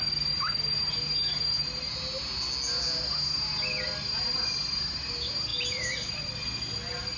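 Aviary ambience: a steady high-pitched insect drone, scattered bird chirps and short sweeping whistles, and a run of repeated short low notes.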